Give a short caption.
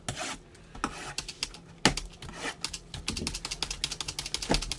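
Trading-card boxes and wrapped packs being handled and set down on a table.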